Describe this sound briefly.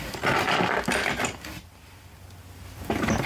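Small plastic toy pieces, Lego among them, clattering and rattling in a hand as they are picked out of a cardboard box, in three bursts of handling with short pauses between.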